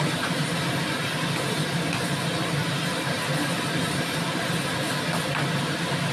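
Glass noodles and vegetables being stir-fried in a frying pan with a wooden spatula: a few clicks and scrapes of the spatula against the pan, over faint sizzling and a steady low hum.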